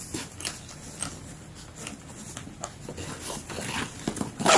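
Nylon zipper on a camera backpack's compartment being pulled along by hand, with small scattered clicks and fabric rustling.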